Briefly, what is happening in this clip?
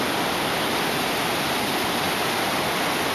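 Ocean surf breaking over rocks and washing up a sandy beach: a steady, unbroken rush of water.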